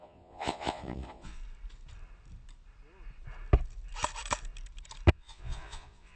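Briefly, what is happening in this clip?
Handling noise and wind rumble on a body-worn action camera during an airsoft game, with scattered clicks and knocks.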